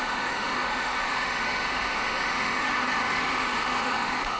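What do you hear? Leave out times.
Cheap handheld electric heat gun running, a steady fan whine over airflow hiss, heating the plastic holster shell.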